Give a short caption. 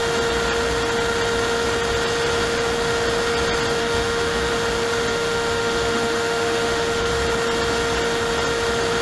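Electric motor and propeller of an FPV model aircraft, heard through its onboard camera, running at a steady pitch: one held whine over a steady hiss of airflow.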